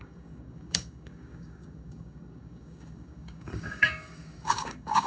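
Handling noise from small parts and wires being pulled off a quadcopter frame: a single sharp click about half a second in, then a few short scraping rustles near the end, one with a brief squeak.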